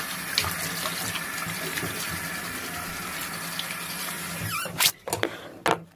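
Bathroom faucet running into a sink while hands rinse under the stream. The water stops abruptly about four and a half seconds in, followed by a few sharp knocks.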